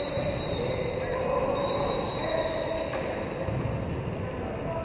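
Referee's whistle in a roller hockey match blown twice, one long blast and then a shorter one about two seconds in, over the echoing noise of skates on the rink.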